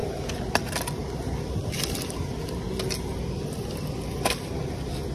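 Small fire of dry twigs crackling, with a few sharp pops and snaps while sticks are pushed into it, over a steady low rumble.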